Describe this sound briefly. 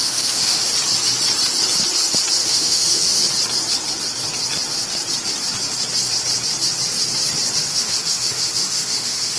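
HO-scale model train running on its track: a steady high-pitched buzzing whine from the locomotive's motor, with a fast fine clicking of the wheels.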